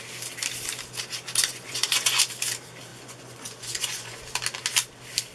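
Thin clear plastic cover of a diamond painting canvas crinkling and crackling as hands press and smooth its cut strips back down onto the canvas, in a quick irregular string of crackles.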